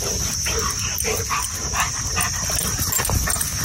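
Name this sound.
dog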